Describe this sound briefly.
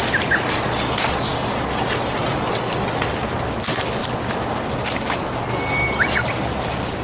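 Garden scissors snipping through echinacea flower stems.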